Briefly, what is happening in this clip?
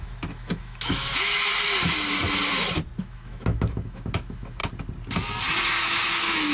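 Cordless drill-driver driving screws into a wooden switch panel.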